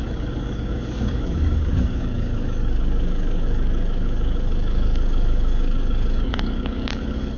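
A low, steady outdoor rumble that grows louder about two and a half seconds in and eases near the end, with two sharp clicks just before it stops.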